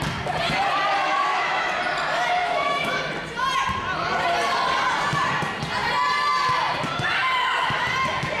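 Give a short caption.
Volleyball rally on a gym court: players' calls and shouts, sneakers squeaking on the hardwood floor, and several sharp thumps of the ball being played, all echoing in the hall.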